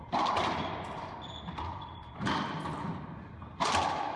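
Racquetball rally: four sharp cracks of the ball off racquets and the court walls, each echoing in the enclosed court, with the loudest near the end.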